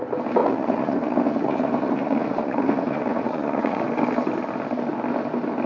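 A short beep, then a table-top wet grinder starts up and runs steadily, its stone rollers turning in the steel drum to grind soaked rice into batter. It comes up to speed within about a second.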